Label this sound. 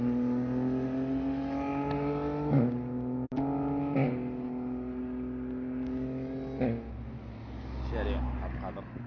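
motorbike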